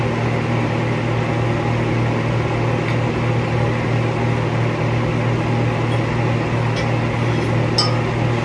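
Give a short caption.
Steady low mechanical hum of a running appliance.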